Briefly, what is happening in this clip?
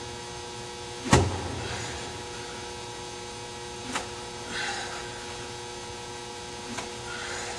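Steady electrical mains hum with a few faint swishes of practice golf swings.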